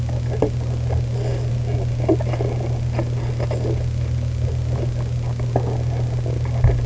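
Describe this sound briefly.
Foil trading-card booster pack being torn open and its cards handled. Scattered crinkles and taps, with a few sharp clicks, sound over a steady low hum.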